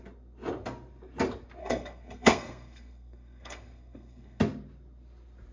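Metal bread pan being set and locked into a Cuisinart bread machine and the machine's lid shut: a string of knocks and clicks, the sharpest about two seconds in and another near the end.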